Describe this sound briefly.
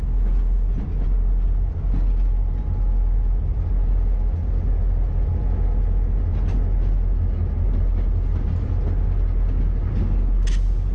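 A South Shore Line electric passenger train passing close by, sounding its horn in several multi-tone blasts over the rumble of its wheels.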